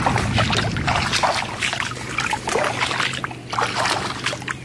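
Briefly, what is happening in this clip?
Bare feet splashing and sloshing step after step through shallow water and wet grass, over a steady low hum like a distant engine.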